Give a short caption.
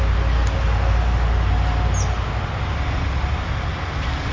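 Steady low rumble of road traffic.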